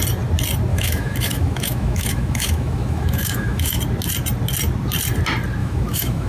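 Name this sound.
fried chicken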